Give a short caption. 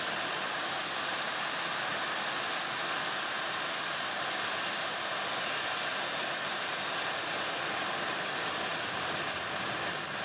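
Boiler blowdown on a Farquhar overtype engine's riveted steam boiler: steam and hot water blasting out of the valve at the base of the boiler as a loud, steady hissing rush.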